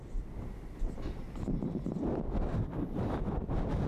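Marker pen writing on a whiteboard, an irregular run of scratching and rubbing strokes picked up close on the microphone.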